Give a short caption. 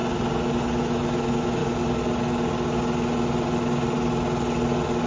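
Film projector running steadily: a constant mechanical whir and hum made of several steady tones, unchanging throughout.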